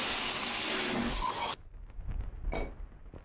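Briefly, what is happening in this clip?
Shower running.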